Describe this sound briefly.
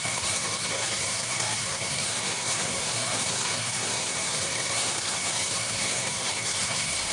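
An engine idling steadily, with a constant thin high whine over it.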